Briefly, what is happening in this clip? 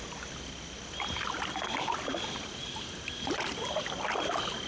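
Kayak paddle dipping and dripping on a slow river.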